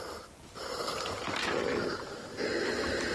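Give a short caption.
Steam iron handled on an ironing board.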